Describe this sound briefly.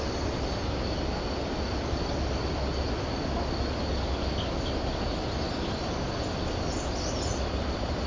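Outdoor rural ambience.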